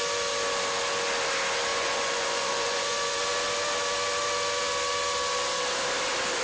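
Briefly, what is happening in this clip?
5-inch FPV racing quadcopter's brushless motors (Racerstar 2403 2300KV) and red triple-blade propellers whining at a fairly steady pitch in flight, with rushing wind hiss, as heard by the camera mounted on the craft.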